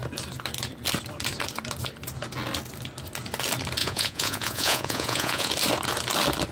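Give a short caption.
Hands tearing open and crinkling the wrapper of a 2023 Donruss football card pack.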